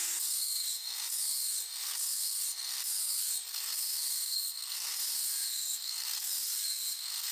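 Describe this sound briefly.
Angle grinder grinding the steel head of a small forged axe clamped in a vise.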